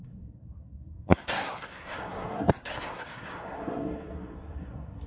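Two shotgun shots about a second and a half apart, fired at ducks flying in, each followed by a long echo that fades away over a couple of seconds.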